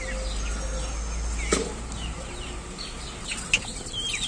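Birds chirping in short, falling calls over a steady low outdoor rumble, with a brief click about two seconds in.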